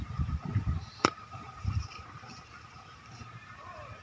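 Irregular low thumps of handling or wind noise on a handheld microphone for the first two seconds, with one sharp click about a second in. A faint steady high tone runs underneath.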